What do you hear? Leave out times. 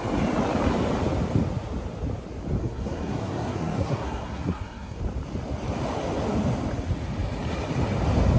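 Small ocean waves breaking and washing up a sandy beach.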